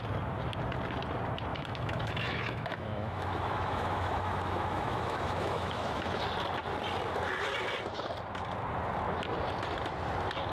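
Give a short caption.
Skateboard wheels rolling on a concrete bowl, with sharp clacks and knocks of boards.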